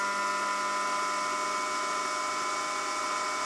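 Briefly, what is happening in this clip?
Johnson 15 hp outboard motor running steadily at cruising speed, about 17 to 19 mph, an even drone with a steady high whine.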